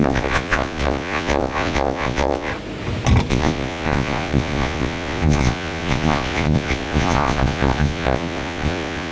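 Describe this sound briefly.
Irregular clunks, knocks and scraping as a hot tub jet pump is fastened back down and its plastic pipe unions are tightened by hand.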